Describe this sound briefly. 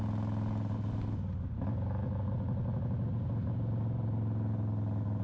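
Harley-Davidson Road King's V-twin engine running on the road.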